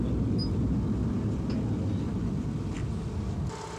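Steady low rumble of running engines. About three and a half seconds in, it drops in level and gives way to a quieter, steadier hum with a faint held tone.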